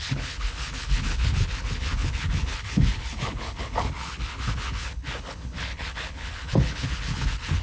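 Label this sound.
scrubbing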